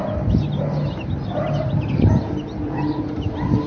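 Young chicks peeping continuously, many short high chirps overlapping. Two low thumps stand out, the louder one about two seconds in.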